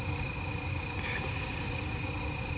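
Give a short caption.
Crickets trilling steadily, two unbroken high-pitched tones, over a low steady rumble.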